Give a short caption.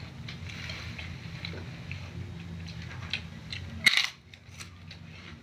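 Eating sounds of a meal taken by hand.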